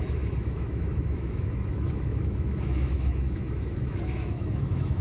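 Mercedes-Benz 1620 truck's six-cylinder diesel engine and road noise, a steady low rumble heard inside the cab while driving.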